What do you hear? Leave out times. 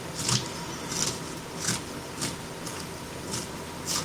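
Kitchen knife chopping lettuce on a cutting board: irregular crunching cuts and knocks of the blade on the board, coming in short runs with pauses.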